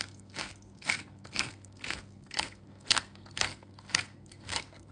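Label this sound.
pepper mill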